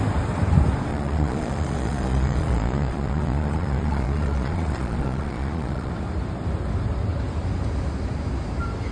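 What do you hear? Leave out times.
Street traffic noise: a steady low rumble of vehicles on the surrounding city streets.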